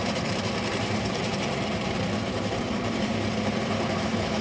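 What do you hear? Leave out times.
Two Top Fuel dragsters' supercharged nitromethane V8s running steadily on the starting line.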